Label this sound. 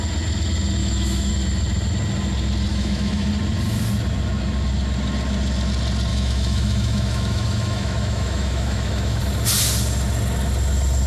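freight train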